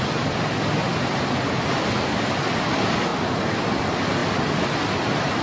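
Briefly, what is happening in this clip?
River rapids rushing over rocks, a steady dense roar of white water with two brief dips in level.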